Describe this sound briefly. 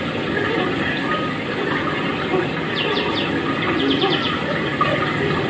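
Steady rushing, water-like noise.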